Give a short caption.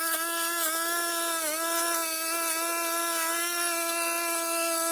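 Backpack brush cutter's small petrol engine running at high throttle.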